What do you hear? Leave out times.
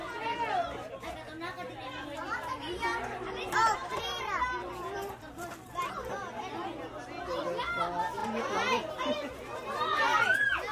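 A crowd of children chattering and calling out over one another, many young voices at once.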